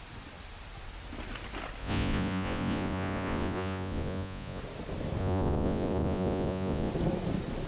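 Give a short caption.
Heavy rain on a car, heard from inside through the windshield, with thunder rumbling in several long rolls.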